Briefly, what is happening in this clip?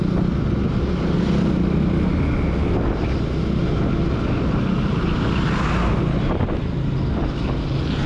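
Motorcycle engine running steadily while cruising at about 30 km/h, with wind rushing over the microphone.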